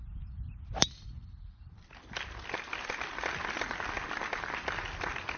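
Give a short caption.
Golf driver striking a teed ball.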